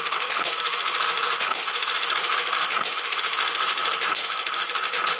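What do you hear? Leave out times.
Homemade model six-cycle hit-and-miss gas engine with a flyball governor running.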